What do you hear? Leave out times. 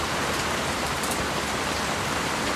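Steady rain falling, a dense, even patter with a sharper drop tick now and then.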